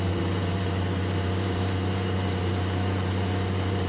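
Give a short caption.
Caterpillar 336D L ME excavator's six-cylinder C9 diesel engine running steadily with a deep drone while the machine digs and swings its bucket.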